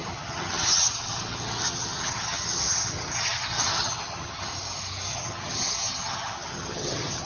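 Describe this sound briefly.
Gas torch flame hissing steadily as it heats a new ring gear so it expands to slip onto the tractor flywheel.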